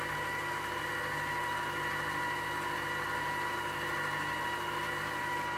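Stand mixer running steadily at low speed, its wire whisk beating cake batter while oil is added: an even motor hum with a high whine.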